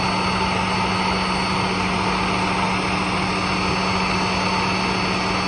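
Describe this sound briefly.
Bosch benchtop drill press running steadily while drilling axle holes through a pine block.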